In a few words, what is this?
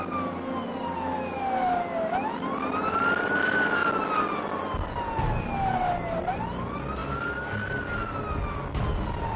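siren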